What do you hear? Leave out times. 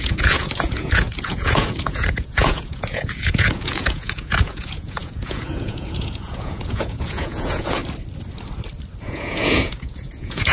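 Carving knife whittling a wooden spoon.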